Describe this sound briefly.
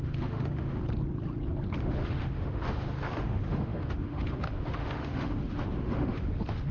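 Wind buffeting the microphone and choppy water slapping against a plastic kayak's hull.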